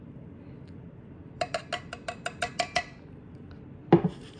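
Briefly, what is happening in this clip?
Coffee cup and utensils clinking: scattered light clinks.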